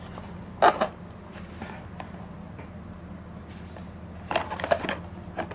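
Hands handling a small cardboard box: a short rustle about half a second in, then a cluster of scrapes and taps around four and a half seconds in as it is turned, over a steady low hum.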